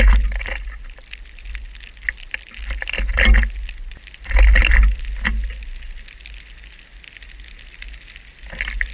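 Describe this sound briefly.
Blizzard wind gusting against a GoPro housing.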